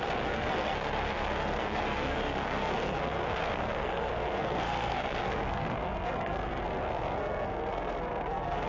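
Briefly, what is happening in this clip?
Indoor rental go-kart's engine running loud and steady as the kart is driven at speed, picked up close by a camera mounted on the kart.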